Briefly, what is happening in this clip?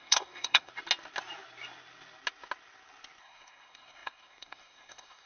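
Hands handling a copper box.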